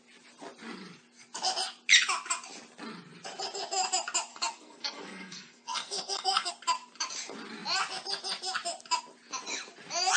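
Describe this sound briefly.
A baby laughing hard in repeated bursts of giggles and belly laughs, set off by a small dog darting around.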